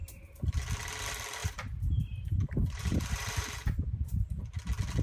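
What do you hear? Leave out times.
Chain fall (manual chain hoist) being worked hand over hand to lower a hanging load.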